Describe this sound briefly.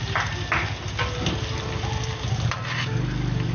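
Chopped onions and garlic sizzling as they sauté in oil in a wide metal wok, with a metal ladle scraping and clanking against the pan as it stirs.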